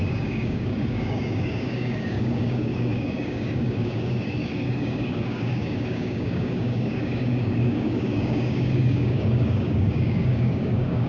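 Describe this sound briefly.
CSX double-stack container freight train passing close at speed: a steady rumble of steel wheels rolling on rail, with faint wavering high-pitched wheel squeals over it.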